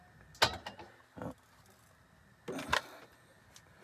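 A few sharp clicks and knocks with brief rustling, as of small objects being handled: one about half a second in, a short one near a second and a half, and another near three seconds.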